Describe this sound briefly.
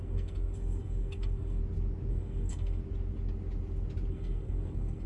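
Steady low engine and road rumble heard inside the cabin of a slowly moving vehicle, with a faint steady hum over it.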